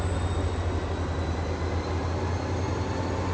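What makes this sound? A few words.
diesel locomotive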